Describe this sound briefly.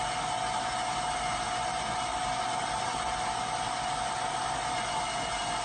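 Old food processor running loud and steady with a whine, grinding raw chicken into ground chicken.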